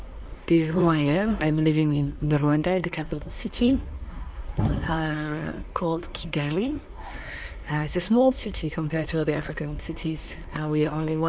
City Library, Hamm, Germany - My real name is Umulinga…
We are with the actor Carole Karemera from Kigali, Rwanda was recorded in Germany, in the city library of Hamm, the Heinrich-von-Kleist-Forum. Carole and her team of actors from the Ishyo Art Centre had come to town for a week as guests of the Helios Children Theatre and the “hellwach” (bright-awake) 6th International Theatre Festival for young audiences. Here Carole begins to tell her story… my real name is Umulinga…